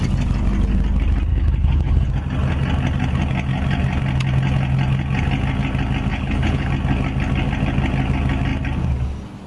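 An engine running steadily and loudly, cutting in suddenly and dropping off about nine seconds in, leaving a quieter steady hum.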